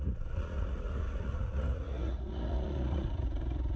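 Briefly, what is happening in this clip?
Dirt bike engine revving and easing off as it is ridden up a rough trail.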